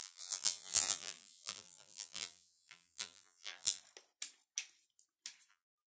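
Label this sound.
plastic film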